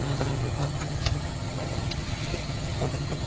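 Steady low rumble of an engine idling, with scattered light clicks and knocks.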